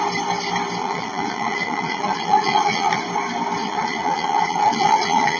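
Electric ice cream maker running steadily, its motor turning the paddle through a thickening chocolate ice cream mix in the freezer bowl; a steady, even hum.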